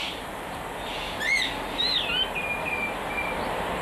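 A few faint, short bird chirps over a steady background hiss: one about one and a half seconds in, a falling one about two seconds in, then a few soft short notes.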